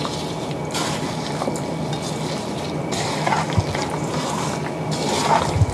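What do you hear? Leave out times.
Raw chicken wings coated in olive oil and seasoning being tossed by a gloved hand in a stainless steel bowl: soft, irregular wet sounds of the meat being turned over.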